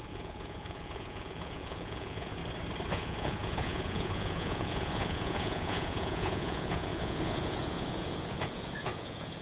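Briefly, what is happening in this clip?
A Class 50 diesel-electric locomotive hauling a train past, the steady drone of its English Electric 16-cylinder engine building to a peak and easing off. As the coaches follow, the wheels clickety-clack over the rail joints in a long run of sharp clicks.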